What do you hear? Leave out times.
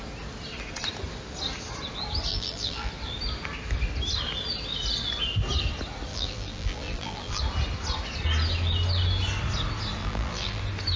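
Outdoor ambience with small birds chirping steadily.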